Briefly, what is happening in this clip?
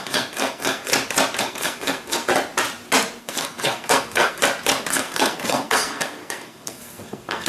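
Tarot cards being shuffled by hand.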